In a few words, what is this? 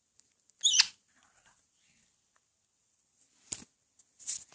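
parrot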